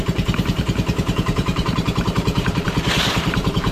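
A small engine idling steadily, with a rapid, even pulse and a short hiss about three seconds in.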